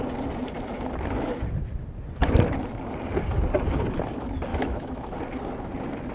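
Specialized Enduro mountain bike riding down a dirt trail, heard from an action camera: tyres rolling on dirt and wind on the microphone, with knocks and rattles from the bike over bumps. The loudest is a thump about two seconds in.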